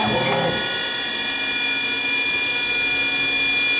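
Spindle of an SNK Prodigy GT-27 CNC gang tool lathe running at a steady speed under a program, a constant high-pitched whine made of several tones.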